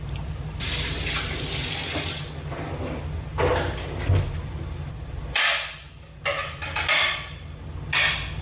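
A kitchen tap runs briefly, then a string of sharp kitchen clatters and knocks, about six of them, over a low hum that stops partway through.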